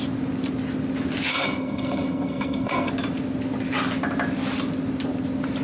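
Small metal clicks and scrapes as a dial indicator stand's clamp and rods are handled, setting the indicator up to check crankshaft runout. There is a short scrape about one and a half seconds in, a single sharp click near the middle, then a few faint clicks, all over a steady low hum.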